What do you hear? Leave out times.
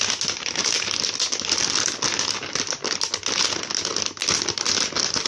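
Clear plastic packaging bag crinkling as it is handled and opened to free a squishy toy, in four bursts with short pauses.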